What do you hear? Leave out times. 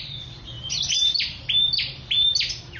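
Caged prenjak singing.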